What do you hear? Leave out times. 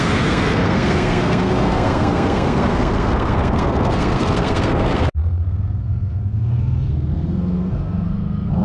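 A manual-transmission V8 at full throttle in a highway roll race, its note climbing through the gears under heavy wind rush.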